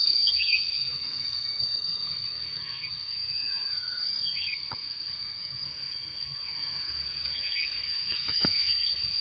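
Steady high-pitched insect drone, one unbroken tone, with short bird chirps scattered over it and a couple of faint clicks.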